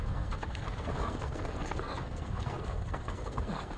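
Mountain bike riding down a dirt forest trail: a steady low rumble of wind on the camera microphone and tyre noise, with a constant clatter of short clicks and knocks from the bike over the rough ground.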